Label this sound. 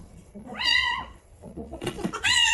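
cat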